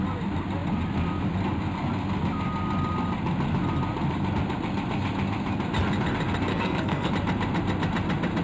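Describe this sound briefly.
Several Caterpillar hydraulic excavators running under load while breaking up a concrete overpass.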